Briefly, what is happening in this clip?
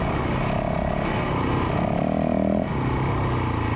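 Dirt bike engine running under load, its pitch rising and falling constantly as the throttle is worked.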